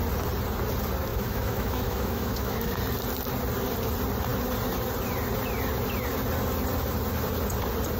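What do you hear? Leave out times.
Steady hum of a honeybee colony at an opened hive. A few faint, short high chirps sound over it.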